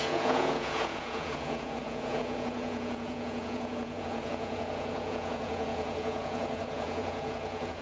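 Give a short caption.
Pontiac 400 V8 stroked to 461 cubic inches.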